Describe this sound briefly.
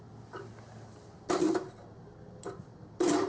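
Hollow plastic clacks and rattles from a gold waving-cat figurine being batted by a kitten's paw on a tile floor.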